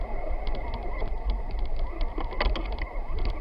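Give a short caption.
Traxxas Stampede 2WD RC truck driving through snow, heard from a camera on its roof: the electric motor and gears whine with a steady high tone over a low rumble of vibration on the microphone, with many sharp clicks and knocks.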